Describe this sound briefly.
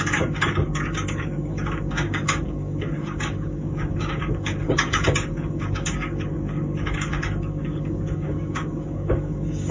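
Irregular small clicks, taps and scrapes of hand-assembling a small wooden table frame, with a few louder knocks here and there, over a steady low hum.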